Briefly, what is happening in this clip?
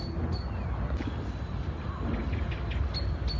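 High, quick chirps in two short runs.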